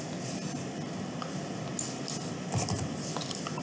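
A few faint computer keyboard keystrokes, scattered light clicks mostly from about two seconds in, over a low steady room hum.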